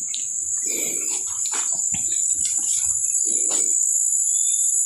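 Steady high-pitched insect chorus, with a couple of soft rustles about a second and a half and three and a half seconds in.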